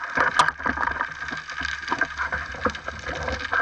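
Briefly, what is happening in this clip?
Underwater reef ambience picked up by a speargun-mounted camera: a steady dense crackle.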